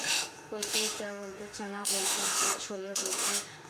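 Metal spatula scraping and stirring boiled chickpeas and corn in a kadhai: a run of rasping scrapes against the pan, the longest about two seconds in, with a sharp clink near the end.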